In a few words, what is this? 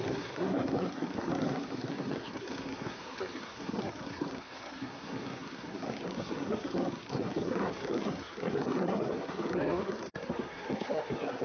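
voices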